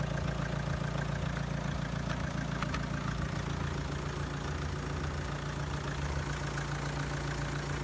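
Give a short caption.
Renault 1.9 dCi (F9Q732) four-cylinder turbodiesel idling steadily, heard close up in the open engine bay.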